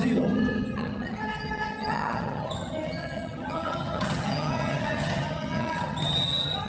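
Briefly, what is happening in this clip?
Indoor volleyball play in a large, echoing gym: a volleyball being struck and hitting the floor several times, under continual shouting from players and spectators.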